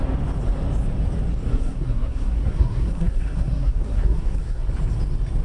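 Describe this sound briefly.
Steady low rumble of road and wind noise inside a car cruising at freeway speed.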